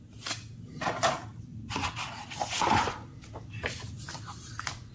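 Hands handling model-kit parts and packaging on a cutting mat: a thin brass photo-etch fret and a paper sheet being moved and set down. The result is irregular rustles and light knocks, loudest about a second in and around three seconds in.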